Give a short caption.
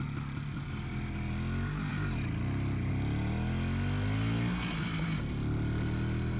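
Izh Planeta 4 single-cylinder two-stroke motorcycle engine running under way.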